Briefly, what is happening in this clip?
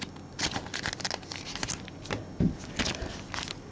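Trading cards being handled and sorted with gloved hands: irregular clicks, taps and crinkles of cards, plastic sleeves and a foil pack wrapper.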